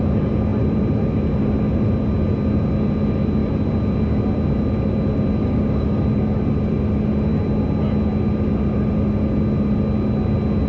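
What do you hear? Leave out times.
Steady cabin noise of a Mitsubishi CRJ-1000 regional jet with rear-mounted GE CF34 turbofans, heard inside the cabin: an even rushing drone with a constant low hum and fainter high whining tones.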